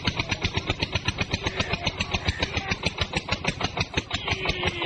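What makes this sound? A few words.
tractor engine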